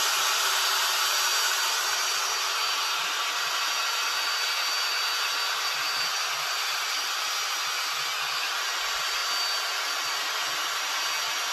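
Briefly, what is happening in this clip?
Power drill running steadily with a mixing paddle, whipping a large batch of tabletop epoxy resin at high speed, which beats micro bubbles into the resin.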